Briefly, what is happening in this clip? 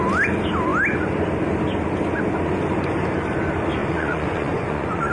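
A songbird singing clear whistled notes that swoop up and down, in three phrases.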